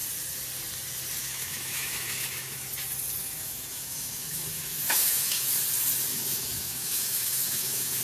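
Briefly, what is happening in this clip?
Raw New York strip steaks sizzling loudly as they go down on hot grill grates, searing.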